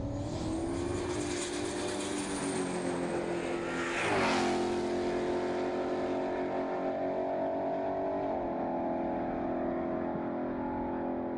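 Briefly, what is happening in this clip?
A twin-turbocharged LSX V8 race car engine running hard. Its pitch holds and steps several times.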